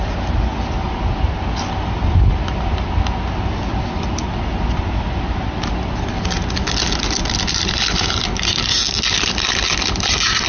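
A Panini Donruss Optic trading-card pack's shiny foil wrapper being torn open by hand, with loud crinkling and tearing from about six and a half seconds in, after a few light handling clicks.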